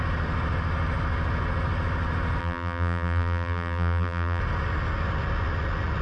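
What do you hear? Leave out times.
2006 Peterbilt 379's CAT C15 diesel engine running at a steady low drone under way, heard from inside the cab, with an even hiss of road and cab noise over it.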